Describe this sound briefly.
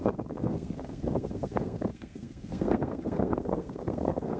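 Wind buffeting the camera microphone: a gusty rumbling noise with irregular bumps throughout.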